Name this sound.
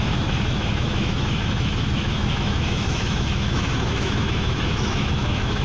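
overhead crane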